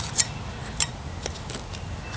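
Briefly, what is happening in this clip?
Scattered light clicks and scrapes as a foam backer rod is pushed down into a joint between sandstone pavers with a steel scraper.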